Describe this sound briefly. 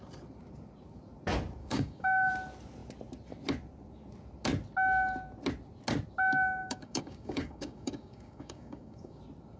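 Clicks and knocks of a metal rod being worked through the exposed automatic gear selector of a Chevrolet, standing in for the broken, jammed shift lever.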